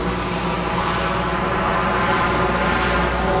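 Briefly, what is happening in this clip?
Goodyear's Wingfoot One, a Zeppelin NT airship, flying overhead: the steady drone of its propeller engines, a hum of several held pitches.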